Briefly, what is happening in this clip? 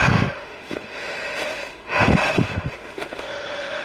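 A walker's heavy breathing.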